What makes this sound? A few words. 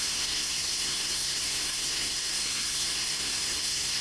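water tap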